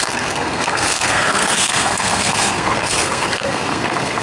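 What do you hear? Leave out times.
Footsteps rustling through dry grass over a steady outdoor hiss, with scattered crunches.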